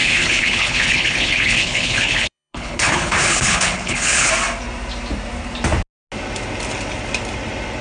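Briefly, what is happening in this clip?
Parmesan-crusted chicken cutlets sizzling and crackling as they fry in a pan of hot oil, in several short clips broken by brief silent cuts.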